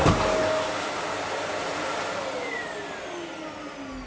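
Dyson upright vacuum cleaner switched off with a click, its motor whine falling steadily in pitch and fading as it spins down.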